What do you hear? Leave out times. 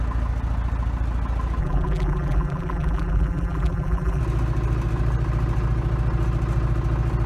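The backhoe's John Deere 4045D four-cylinder diesel engine idling steadily.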